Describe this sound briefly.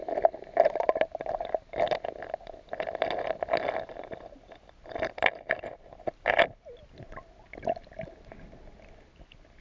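Water gurgling and sloshing heard from underwater.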